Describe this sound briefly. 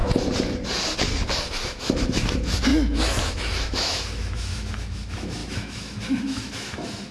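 A gagged man's muffled moans and heavy breaths through the nose as he struggles against his bonds, with scattered clicks and rubbing. A low steady rumble runs underneath.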